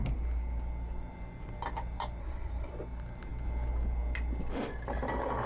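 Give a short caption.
Cafetech MC5 electric burr grinder grinding coffee beans.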